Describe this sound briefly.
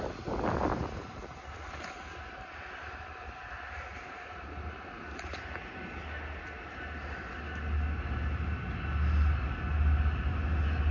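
Distant BNSF freight train approaching on the main line.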